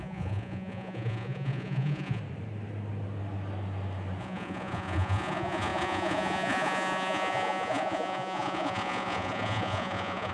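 Two high-horsepower performance cars at full throttle in a roll race. The engine notes climb in pitch early on, grow into a loud rush as the cars pass about six to eight seconds in, then ease off.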